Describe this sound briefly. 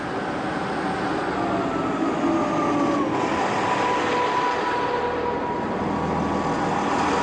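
Class 158 diesel multiple unit pulling away and drawing closer, its diesel engines and transmission giving a steady whine that grows louder.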